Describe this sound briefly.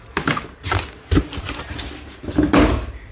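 Paperboard product box being handled and set down on a desk: a run of short scuffs and knocks.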